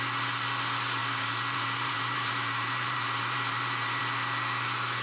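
Heat gun blowing steadily, its fan running with a thin steady whine over a rush of air, heat-setting freshly airbrushed paint on a lure between coats.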